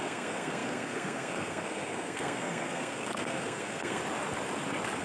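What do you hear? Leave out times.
Shallow river rushing steadily over stones.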